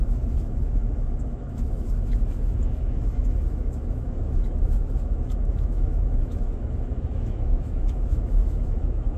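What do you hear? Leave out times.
Low rumble of road and engine noise inside a moving car's cabin.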